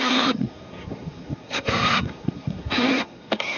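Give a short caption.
Cordless drill boring holes into a wooden log slab, running in five or six short bursts of whine with brief pauses and small knocks of handling between them.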